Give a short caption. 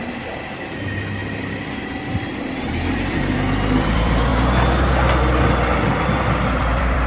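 LiAZ-5292.65 city bus idling at a stop.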